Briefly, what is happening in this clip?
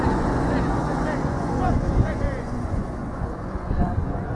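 Wind buffeting the camera microphone on an open sports field, with distant voices of players and spectators.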